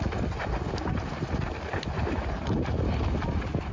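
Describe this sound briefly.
Youth footballers running and kicking balls on a sandy pitch: scattered thuds of kicks and footsteps over a low rumble, with voices calling out across the field.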